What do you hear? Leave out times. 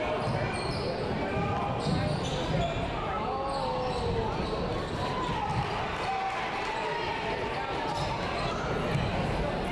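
Basketball being dribbled on a hardwood gym court, with a steady mix of voices from players and the crowd.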